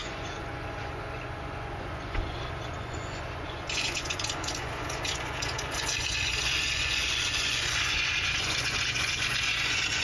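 Water spraying from a hose nozzle into a bathing tub as it fills, growing louder and fuller about three and a half seconds in, over the steady low hum of the water pump.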